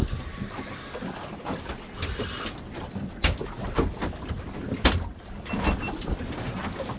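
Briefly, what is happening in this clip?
Wind buffeting the microphone over the wash of water around a small boat, with a few sharp knocks as a fishing rod and gear are handled on the deck.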